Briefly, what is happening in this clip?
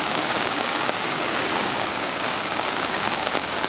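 Steady rain falling on standing floodwater, an even, unbroken hiss.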